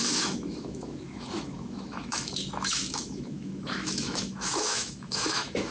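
A person eating spicy instant noodles close to the microphone: a string of short slurps of noodles and wet chewing sounds.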